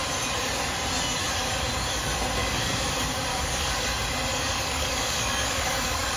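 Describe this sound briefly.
Freight train of covered hopper cars rolling past at speed: a steady, unbroken rumble of steel wheels on the rails, heaviest in the low end.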